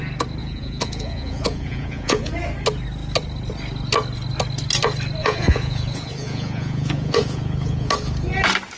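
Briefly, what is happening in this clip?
More than a dozen irregular sharp knocks of blows on wood.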